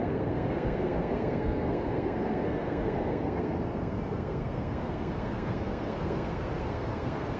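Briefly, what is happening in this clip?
River rapids rushing steadily over boulders, a continuous even roar of white water.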